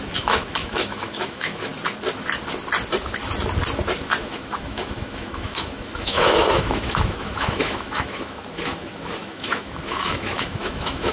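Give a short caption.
Close-up eating sounds: a person chewing and crunching a mouthful of soaked rice and fried lentil fritters.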